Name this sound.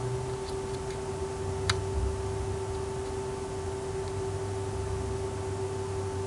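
electrical hum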